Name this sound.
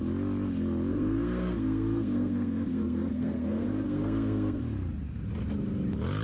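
ATV engine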